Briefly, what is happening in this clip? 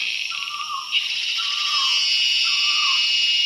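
Forest ambience.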